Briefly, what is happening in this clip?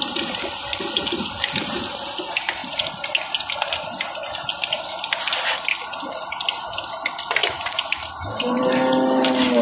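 Mughlai parathas deep-frying in a karahi of hot oil: a steady, dense crackling sizzle.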